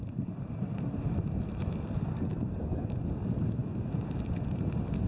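Dog sled gliding along a packed snow trail: a steady rushing of the runners over snow mixed with wind buffeting the microphone, with scattered light clicks.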